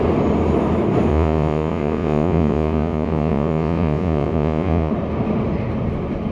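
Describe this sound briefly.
Metro train running between stations, heard from inside the carriage: a steady rumble of wheels and running gear.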